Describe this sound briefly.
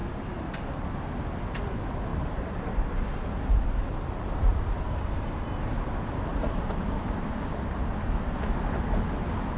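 City street traffic: a steady rumble of passing cars.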